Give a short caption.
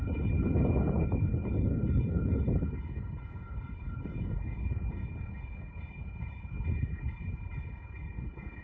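Union Pacific diesel locomotive idling.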